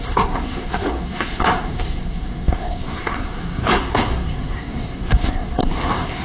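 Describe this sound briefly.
A hand kneading a moist shrimp and mashed green-banana kofta mixture in a stainless steel bowl: soft squishing, broken by irregular sharp clinks as the fingers knock against the metal bowl.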